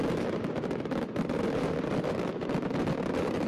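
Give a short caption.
Fireworks display: a dense barrage of aerial shell bursts and crackling, the bangs overlapping almost without a break.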